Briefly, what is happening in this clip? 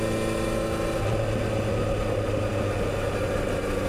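Kawasaki Z900RS inline-four engine on its stock exhaust running steadily at cruising speed.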